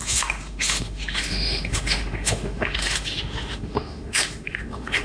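Two people slurping and chewing pansit bihon (stir-fried rice noodles): wet sucking slurps with many short mouth clicks.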